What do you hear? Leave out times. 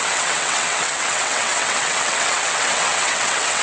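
Steady rainfall on palm trees and garden foliage: an even, unbroken hiss with no single drops standing out.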